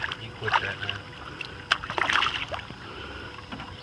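A hooked fish thrashing and splashing at the water's surface as it is pulled up to the boat, in short bursts of splashing with a sharp knock about two seconds in.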